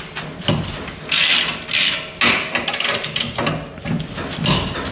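Hand ratchet wrench clicking in short, irregular bursts, with light clinks of metal tools, as a dirt late model's rear end is being unbolted from underneath.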